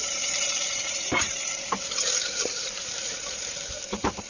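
Raw mutton pieces sizzling in hot mustard oil and onions in an aluminium pressure cooker, loud at first and fading over a few seconds as the meat starts to fry. A few knocks of a utensil on the pot come through the sizzle.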